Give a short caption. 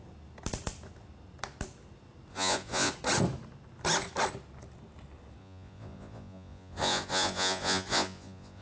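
Cordless drill/driver driving screws into a plastic lightbar top in quick runs of short trigger bursts.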